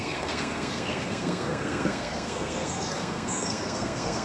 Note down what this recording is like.
Jardim da estrela ambience, brids, people